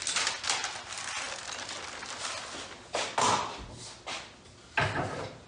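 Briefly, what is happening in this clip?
Brown kraft paper rustling and crinkling as a sheet is unrolled and handled on a wooden workbench, in scattered bursts.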